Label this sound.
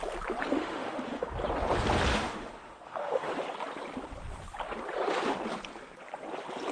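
wading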